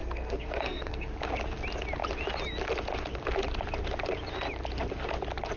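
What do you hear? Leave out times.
Birds chirping around the water.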